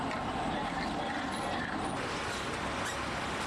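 Steady road traffic noise: a continuous rumble and hiss of passing vehicles.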